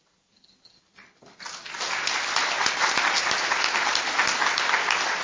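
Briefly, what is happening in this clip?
Audience applauding: a few faint clicks.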